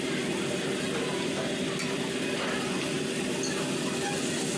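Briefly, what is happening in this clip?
Food sizzling on a steel teppanyaki griddle as a metal spatula scrapes and taps across the hot surface.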